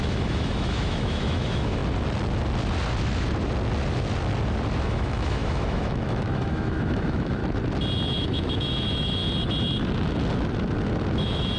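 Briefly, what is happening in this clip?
Yamaha R15 V3 motorcycle's 155 cc single-cylinder engine pulling hard as the bike accelerates up through the gears to fifth, under heavy wind rush on the microphone.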